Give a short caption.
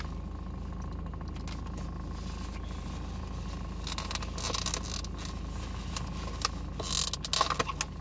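Steady low hum of a parked car idling, heard from inside the cabin.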